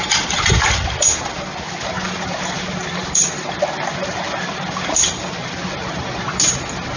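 Water splashing in short separate bursts: several in quick succession at the start, then single splashes every second or two.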